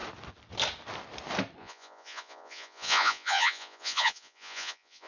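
Torque wrench and socket ratcheting in repeated strokes on the tractor's loader frame bolts. About one and a half seconds in, this gives way to scraping, squeaks and knocks as the camera falls over.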